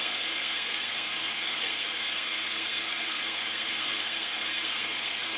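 A large house-fan blade spinning at speed on a DC-powered electric motor: a steady, loud rush of air over the motor's hum, with no change in speed.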